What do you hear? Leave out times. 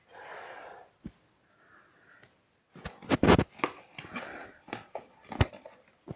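Hands rummaging in a cardboard box and handling its contents (a tape roll, wick and clear plastic candle moulds): sharp taps and knocks with bouts of rustling and scraping.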